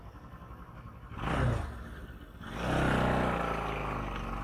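Bajaj Pulsar NS200's single-cylinder engine running low, then opening up about two and a half seconds in and holding a steady higher note as the bike moves off. A short burst of noise comes about one and a half seconds in.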